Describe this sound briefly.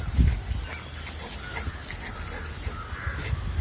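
A golden retriever snuffling and moving about close to the microphone, with scattered knocks and rustles.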